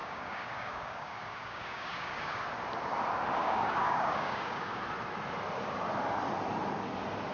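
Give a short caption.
Road traffic going by: a rushing noise that swells and fades as vehicles pass, several times over.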